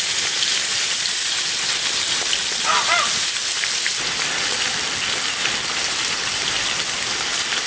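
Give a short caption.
Spice-rubbed lamb pieces frying in hot oil in a cast-iron pot, giving a steady, loud sizzle.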